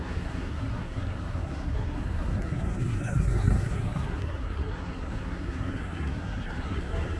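Steady low rumble of a ride through street traffic: engines and tyres of the vehicle and the motorbikes and tuk-tuks around it, with wind buffeting the microphone.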